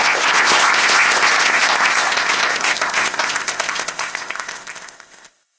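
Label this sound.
audience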